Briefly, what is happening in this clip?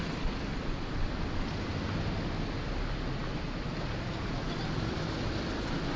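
Road traffic passing close by, with engines and tyres swelling and fading as cars and a bus go past.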